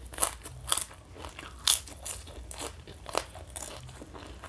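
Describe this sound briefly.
Close-miked eating sounds: wet chewing and small mouth clicks.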